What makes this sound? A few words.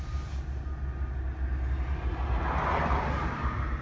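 backup alarm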